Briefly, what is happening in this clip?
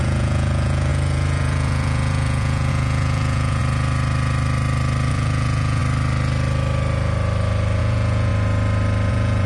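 Energy EY12MDE-SA single-phase generator set running steadily inside its sound-proofing canopy, a constant low engine hum whose tone shifts slightly now and then.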